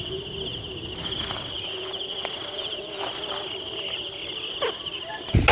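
Insects trilling steadily in a finely pulsing high chorus over quiet outdoor background. Near the end, a loud, rapid run of knocks and noise cuts in suddenly.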